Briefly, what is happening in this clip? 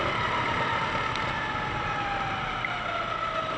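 Sodi kart's 390cc four-stroke engine running under race throttle, its pitch rising and falling again and again as it speeds up and slows.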